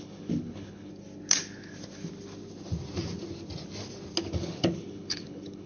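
Handling noise at a washing machine's drain-filter opening: a rag rubbing and a scattering of light clicks and knocks, the sharpest about one and a half seconds in.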